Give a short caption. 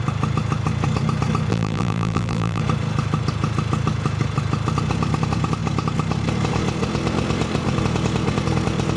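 Yamaha F1ZR's two-stroke single-cylinder engine idling steadily, with a rapid, even firing beat, while the idle is set at the carburettor screw.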